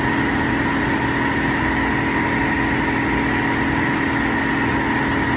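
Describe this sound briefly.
Steady machine hum from a running household appliance, with faint constant whining tones over an even noise bed.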